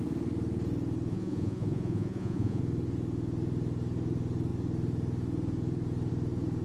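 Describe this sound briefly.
ATV engine running.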